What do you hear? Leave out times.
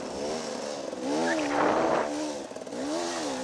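Dirt bike engine revving up and down again and again as the bike is ridden through soft sand dunes.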